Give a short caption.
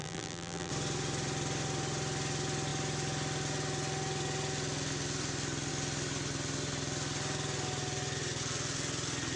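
Kohler K241 10 hp single-cylinder engine of a 1972 Gravely Commercial 10A tractor running steadily just after a cold start on choke.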